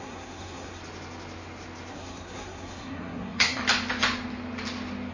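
Coloured pencil scratching on paper in quick, repeated shading strokes. About three seconds in, wooden Derwent Artists pencils clack against each other and the metal tin as one is picked out: four sharp clicks close together, then two more.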